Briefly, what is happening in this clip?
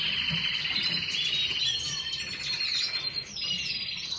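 Canaries singing.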